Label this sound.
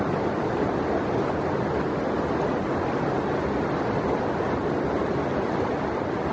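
river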